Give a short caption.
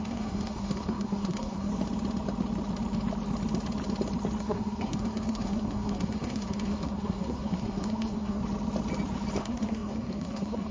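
Outboard motor running steadily at trolling speed, a low even drone with a faint whine above it.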